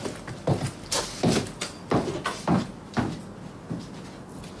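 Footsteps walking away across a room floor: a series of soft knocks, roughly two a second, dying out about four seconds in.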